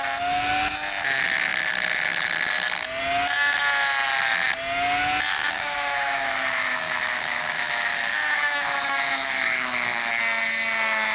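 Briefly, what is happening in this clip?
Handheld rotary tool spinning a pink grinding stone against a rusty steel screw head and frame. The motor whine sags and recovers in pitch again and again as the stone is pressed on and eased off.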